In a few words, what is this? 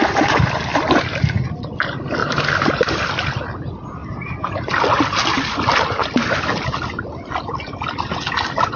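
water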